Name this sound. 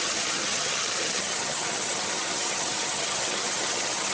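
pouring seed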